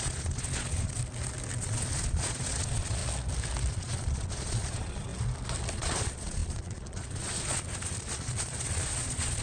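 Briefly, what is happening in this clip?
Clear plastic wrapping crinkling and rustling as a new engine air filter is unwrapped from its bag.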